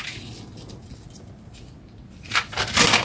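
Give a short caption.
Paper being handled during letter-making.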